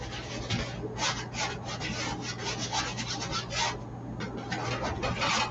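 Paintbrush stroking and scrubbing paint onto a stretched canvas: a run of quick short strokes, a brief pause, then a longer stroke near the end, over a steady low hum.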